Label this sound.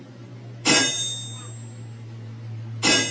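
hammer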